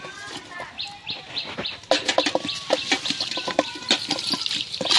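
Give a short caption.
A nylon cast net being handled and thrown into a pond.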